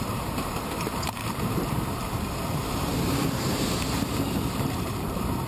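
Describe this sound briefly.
Steady wind and road rumble on a handlebar-mounted action camera, riding a bicycle through city traffic.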